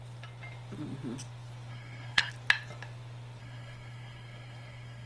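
Two sharp clinks of a spoon and fork against a plate, about a third of a second apart, over a steady low hum.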